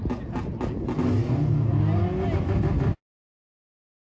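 Wind buffeting the microphone over a car engine running and people's voices. The sound cuts off abruptly about three seconds in.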